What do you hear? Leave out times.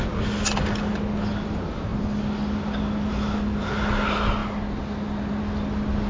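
A steady low engine hum.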